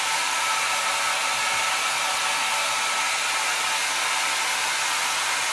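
Handheld hair dryer running steadily on high, blowing air through wet hair: an even rush of air with a faint steady motor whine.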